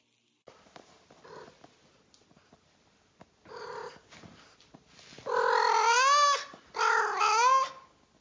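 Blue Maine Coon cat vocalising: a short call about three and a half seconds in, then two long meows one after the other, their pitch wavering up and down.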